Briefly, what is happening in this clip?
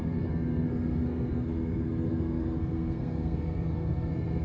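Steady cabin drone of an Airbus A320 airliner in flight, heard inside the cabin at a window seat: jet engine and airflow noise with a constant low hum of several fixed tones.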